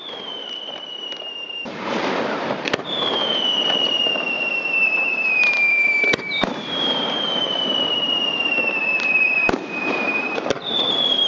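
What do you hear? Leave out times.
Fireworks display.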